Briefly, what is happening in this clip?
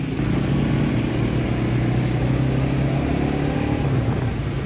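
ATV engine running under way, a steady loud drone.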